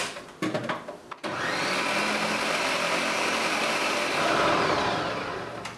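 Ninja countertop blender blending thin crepe batter. A few clicks and knocks come first, then the motor starts about one and a half seconds in, runs steadily, and winds down near the end.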